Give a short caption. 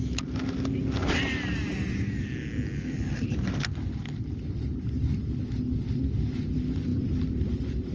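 Baitcasting reel being cranked to retrieve a lure: a fast fine ticking from the reel over a low steady rumble.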